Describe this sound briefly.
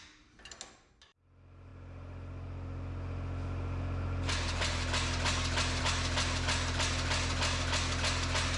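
A few sharp knocks and clicks of parts and hand tools.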